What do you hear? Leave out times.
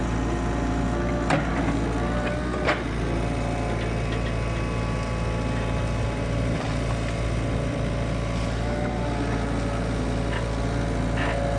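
Tracked excavator's diesel engine running steadily at close range.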